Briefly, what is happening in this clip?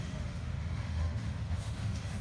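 Double-stack container train's well cars rolling past close by: a steady low rumble of steel wheels on rail, with scattered clicks and rattles and a few brief high squeals.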